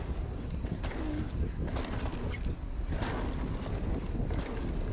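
Wind buffeting the microphone of a bike-mounted or helmet camera over the rumble and clatter of mountain bike tyres and frame on a rough dirt downhill trail at speed.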